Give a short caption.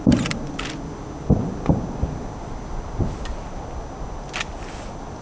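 Distant fireworks exploding.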